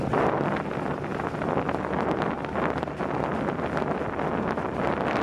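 Wind buffeting the microphone on a boat moving over open water, with water washing past and a low steady hum underneath.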